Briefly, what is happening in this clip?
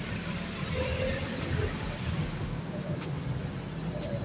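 Busy street ambience.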